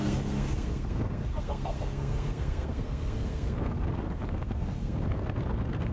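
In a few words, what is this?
outboard motor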